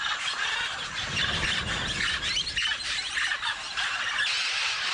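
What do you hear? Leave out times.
A flock of mealy parrots squawking and screeching all at once, a dense, unbroken chorus of harsh overlapping calls.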